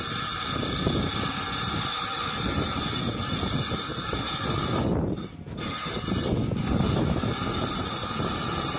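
Harbor Freight tile saw running steadily with a whining motor, cutting off briefly about halfway through before carrying on, then stopping abruptly at the end.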